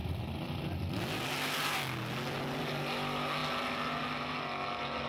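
Two gasser drag cars, one a red Chevy II, launching side by side with a sudden loud blast about a second in, then their engines accelerating hard at full throttle, rising in pitch as they pull away down the strip.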